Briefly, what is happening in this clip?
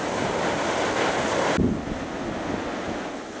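Gusty storm wind buffeting the microphone over the sound of heavy surf breaking below the cliffs.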